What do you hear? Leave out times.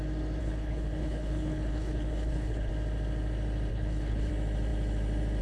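A machine engine or motor running steadily.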